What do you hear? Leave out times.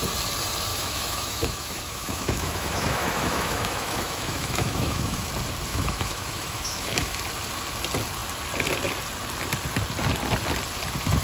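Onions, tomatoes and spices frying in hot oil in a pan, with a steady sizzle.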